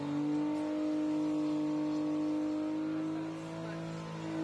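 Nissan Fuga 250GT's 2.5-litre V6 held at high, steady revs for a burnout, the note easing briefly near the end.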